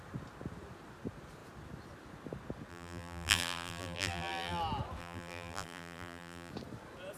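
A pitched baseball smacking into the catcher's mitt: one sharp, loud pop a little past the middle, followed by brief voices.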